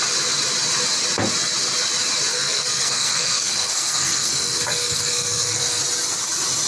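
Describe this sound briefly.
Sawmill band saw cutting through a mahogany log: a steady, high hiss, with occasional sharp knocks.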